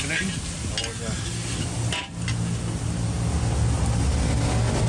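Fried noodles sizzling in a steel wok as a metal spatula scrapes and tosses them for the first two seconds. Then a vehicle engine's low, steady hum takes over and grows slightly louder.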